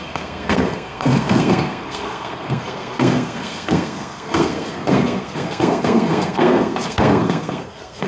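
Kickboxing sparring: gloved punches and shin-guarded kicks landing on gloves, arms and bodies, a string of irregular sharp thuds and slaps. The two loudest hits come close together about six and a half seconds in.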